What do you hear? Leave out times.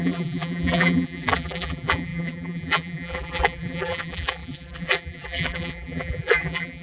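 Steel shovel digging into stony soil: irregular scrapes and sharp clinks of the blade against dirt and stones.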